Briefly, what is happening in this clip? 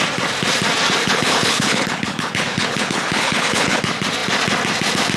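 Fireworks display.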